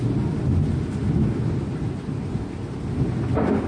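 Thunderstorm: thunder rumbling low and continuously with rain, and a sharper, louder clap of thunder about three and a half seconds in.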